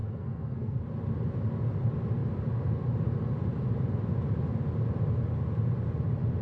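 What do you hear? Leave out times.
Steady engine and tyre rumble of a car driving at speed, heard inside the cabin.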